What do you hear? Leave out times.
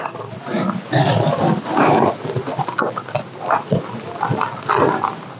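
Handling noise from a bundle of wooden arrows: shafts knocking and rubbing together, with rustling of the wrapping as the bundle is unwrapped. Irregular clicks and scrapes.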